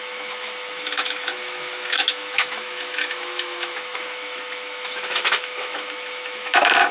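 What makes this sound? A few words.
shop vacuum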